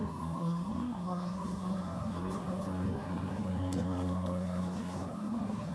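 A low, steady engine rumble with a hum running through it, swelling about three and a half to four and a half seconds in and easing off near the end.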